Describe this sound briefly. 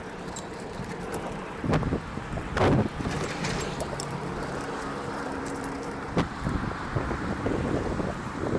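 Rolling and wind noise of a recumbent bicycle being ridden beside a busy road.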